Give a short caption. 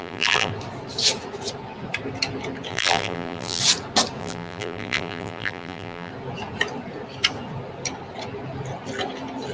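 Hand tools clicking and scraping on the sheet-metal panel of an aircraft engine starter cart as the panel is worked free: scattered short knocks and scrapes.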